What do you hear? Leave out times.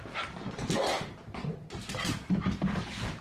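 A small short-haired mixed-breed dog giving several short, sharp play barks.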